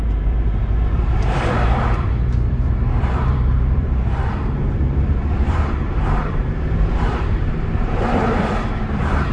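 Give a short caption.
Road traffic: a steady low engine rumble.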